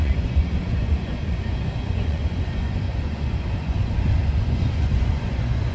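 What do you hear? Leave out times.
Freight train of railroad tank cars rolling past, a steady low rumble of wheels on rail.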